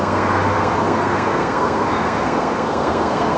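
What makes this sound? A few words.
crow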